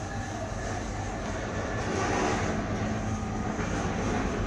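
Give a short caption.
Steady low rumble and hum inside a cable car gondola as it travels along the haul rope.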